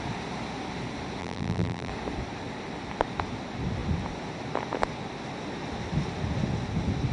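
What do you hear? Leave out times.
Hurricane-force wind and heavy rain rushing steadily. Gusts swell now and then and buffet the microphone, with a few sharp ticks scattered through.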